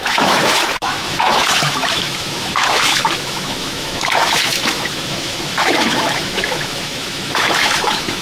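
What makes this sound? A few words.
water splashing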